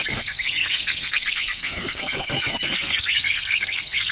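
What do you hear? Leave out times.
Bird-lure recording of many small birds calling at once: a dense, noisy mix of chirps and twitters. Over it runs a steady high whistle.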